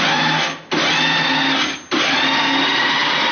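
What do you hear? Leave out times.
Motor of a hydraulic stair-climbing dolly whining in repeated start-stop runs as it lifts a strapped water heater of about 300 pounds up the steps.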